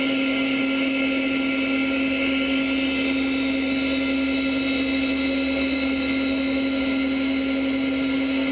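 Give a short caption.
DeHoff 218 four-spindle gun drilling machine running while gundrilling hollow-stem engine valves: a steady, unbroken machine drone with one strong constant tone over a hiss.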